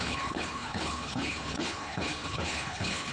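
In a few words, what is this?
beating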